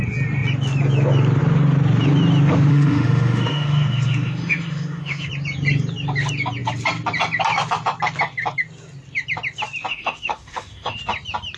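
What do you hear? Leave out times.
Chickens clucking in long runs of quick, short calls, with higher chirps over them.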